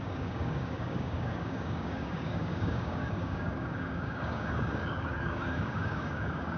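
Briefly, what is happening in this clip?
Steady city street and traffic noise.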